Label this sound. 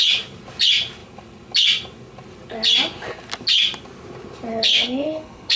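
breathing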